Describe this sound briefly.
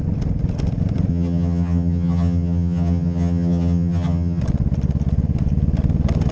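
Motorcycle engine running steadily while riding down a wet, stony dirt road, with scattered sharp clicks over the engine sound.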